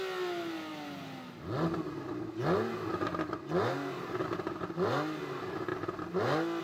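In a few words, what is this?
car engine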